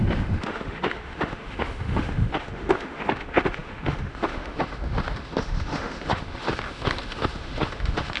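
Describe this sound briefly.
Runners' footsteps on a gravel path in a quick, steady rhythm of strides, over a low rumble.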